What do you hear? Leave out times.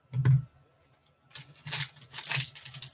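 A few dull knocks.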